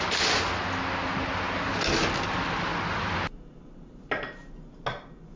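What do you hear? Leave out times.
Aluminium screen door shutting.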